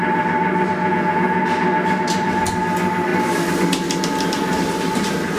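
Deve/Schindler hydraulic elevator running: a steady mechanical hum with a constant high-pitched whine. Light clicks and rattles come in from about halfway through.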